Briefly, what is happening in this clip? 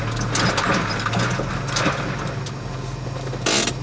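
Inside a vehicle's cabin, crawling slowly over a rocky trail: a steady low engine hum.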